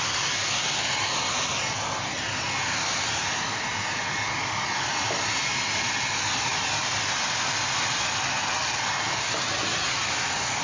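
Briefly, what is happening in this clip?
Hand-held hairdryer blowing steadily, its rush of air swelling and easing as it is swept back and forth over the seat, with a faint high whine. It is drying a freshly sprayed coat of leather lacquer between coats.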